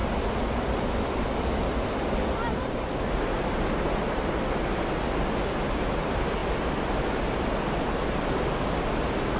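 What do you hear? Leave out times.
Steady, unbroken rush of a large waterfall: a constant full roar of falling water with no breaks or separate events.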